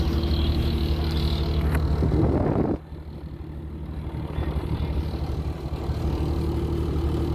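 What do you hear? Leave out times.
Bobcat T595 skid steer's diesel engine running steadily at low revs, heard from inside the cab.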